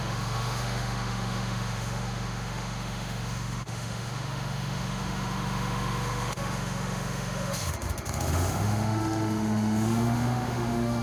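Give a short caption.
Wright Stander X stand-on mower's Kawasaki V-twin engine running steadily as the mower drives across the lawn.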